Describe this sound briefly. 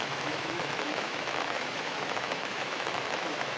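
Heavy rain falling steadily on grass and leaves.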